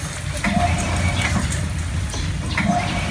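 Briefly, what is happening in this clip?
Shower head running water into a plastic basin, with hands splashing and scrubbing a dog's wet fur.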